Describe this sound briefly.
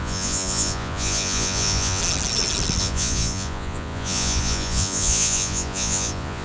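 Spinning reel's drag buzzing in several long runs as a hooked steelhead pulls line off against it.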